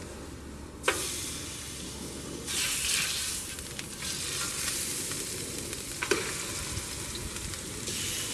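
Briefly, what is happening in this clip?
Chicken pieces sizzling as they are laid into hot oil in a steel paella pan. The sizzle swells each time more pieces go in. A few sharp clicks come from metal utensils knocking the pan.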